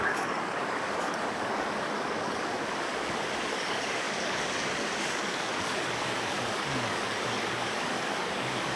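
Steady rushing of a mountain river's running water.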